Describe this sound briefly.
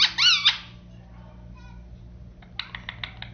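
Parrot calling.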